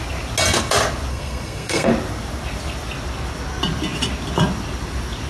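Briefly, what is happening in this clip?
Metal ladle clinking against a stainless steel pot.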